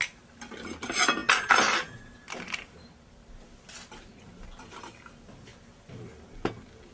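Tableware clinking and clattering: glasses, bottles and a silver cup knocked and set down on a laden table, loudest for about a second near the start, with one sharp clink near the end.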